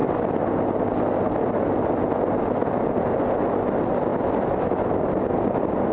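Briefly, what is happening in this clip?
Steady heavy wind noise on the camera microphone of a 2009 Suzuki DR-Z400SM ridden at about 55 mph, with the bike's single-cylinder engine droning underneath.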